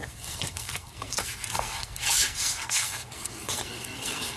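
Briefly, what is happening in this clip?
Paper sheets and a cardboard folder being handled by hand.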